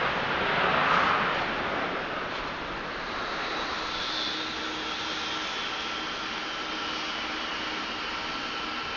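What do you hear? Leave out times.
Boeing 737-800 landing: its twin CFM56 turbofans run with a steady rushing noise that swells into several loud surges during the rollout after touchdown.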